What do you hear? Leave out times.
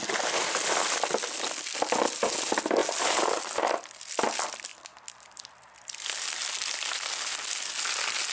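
Hand stirring and scooping wrapped candies in a cardboard box: continuous crinkling and rustling of foil and cellophane wrappers as the sweets slide and drop, with a few short lulls.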